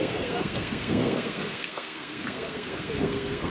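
Wind buffeting the camera microphone in gusts, a rumbling, rain-like rush, with faint, indistinct voices of people talking in the background.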